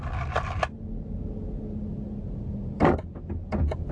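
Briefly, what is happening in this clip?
Low steady rumble of a car heard from inside the cabin.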